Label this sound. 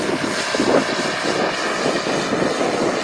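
paramotor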